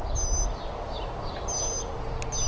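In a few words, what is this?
bird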